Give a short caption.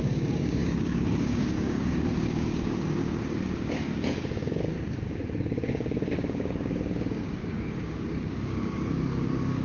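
Road traffic passing close by: a van, cars and motorcycles, engines running and tyres on the road, swelling and easing as the vehicles go past.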